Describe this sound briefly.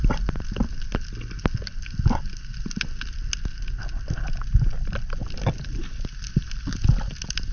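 Underwater sound picked up by a diving camera: scattered sharp clicks and crackling.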